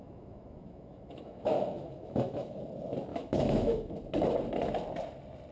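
Skateboard hitting and rolling across a slanted cellar door: a sudden clatter about one and a half seconds in, then several hard knocks of the wheels and deck on the door, the heaviest near the middle, dying away near the end.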